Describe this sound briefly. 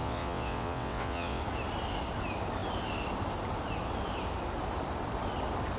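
Steady high-pitched insect chorus, with short chirps repeating over it.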